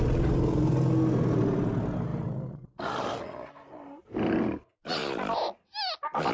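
Invented prehistoric-animal calls: one long, low animal roar lasting about three and a half seconds, then a run of short, higher growls and squeals, the last ones falling quickly in pitch.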